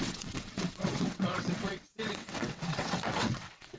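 Low, indistinct talking mixed with crinkling and tearing of foil trading-card pack wrappers being handled and ripped open.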